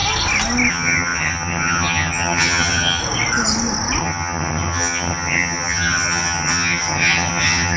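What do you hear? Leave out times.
Birds chirping and calling in many short notes throughout, over a continuous high-pitched insect drone.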